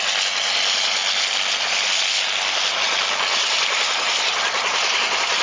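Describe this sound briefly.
John Deere 4320's turbocharged six-cylinder diesel running steadily under heavy load as it pulls a moldboard plow through the ground.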